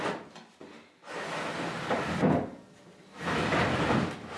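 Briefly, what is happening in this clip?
Wooden rosewood tambour door being slid and worked into its waxed cabinet tracks: rubbing and sliding of the slats, with many clacks and knocks of wood on wood.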